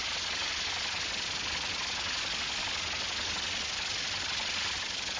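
TAM rocket engines at the rotor-blade tips of a small rocket helicopter, running steadily: a loud, even hiss with a low rumble beneath it as the helicopter hovers.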